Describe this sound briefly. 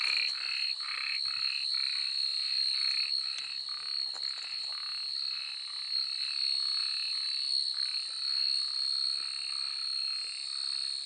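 A chorus of frogs croaking, many short calls repeated rapidly and overlapping, over a steady high-pitched ringing.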